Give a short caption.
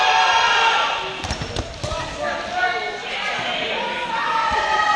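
Dodgeballs thrown during play, hitting players.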